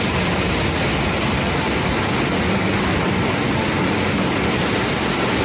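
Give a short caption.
Lionel O-gauge model trains running on the layout's three-rail track: a steady whirring rumble of wheels and motors.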